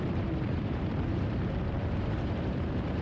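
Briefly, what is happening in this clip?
Onboard sound of an off-road rally vehicle driven hard on a gravel stage: the engine runs at high revs, its pitch rising and falling several times as the driver accelerates and lifts, over constant loud wind and gravel road noise.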